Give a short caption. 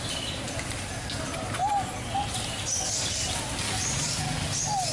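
Birds calling: a steady run of short repeated notes with higher chirps above it. Scattered rustles and clicks come through.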